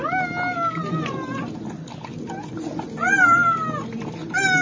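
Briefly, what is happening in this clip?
Newborn German shepherd puppy squealing.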